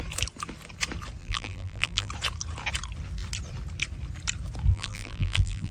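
Close-up chewing and biting: a boy crunching into a piece of charred, fire-roasted small game, with a string of sharp, crisp cracks several times a second.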